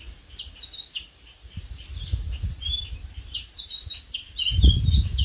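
Oriental magpie-robin singing a varied run of clear, rising and falling whistled phrases, over a faint even chirping about five times a second. A low rumble swells about four and a half seconds in and is the loudest sound.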